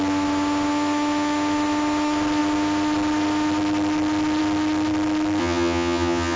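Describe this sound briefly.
Honda CBR1100XX Blackbird's inline-four engine pulling hard at high speed, its note climbing steadily.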